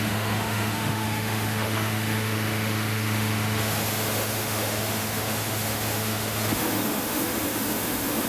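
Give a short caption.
A hot-air balloon's petrol-engine inflator fan running steadily at constant speed.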